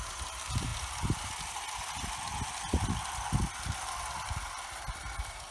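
Bassett-Lowke Enterprise live-steam 0 gauge locomotive running with a steady hiss of steam, its Hornby tinplate goods wagons rattling along the track. Irregular low thumps come through now and then, the loudest a second or so in and around two and a half to three and a half seconds in.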